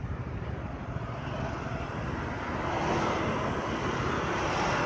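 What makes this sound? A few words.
traffic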